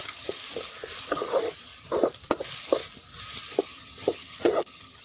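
Sliced onions and green chillies frying in coconut oil in a large metal kadai with a steady sizzle. A metal ladle stirs them, scraping and clinking against the pan two or three times a second.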